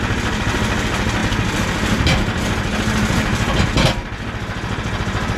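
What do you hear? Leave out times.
Small gasoline engine of a Harbor Freight portable sawmill running steadily at idle.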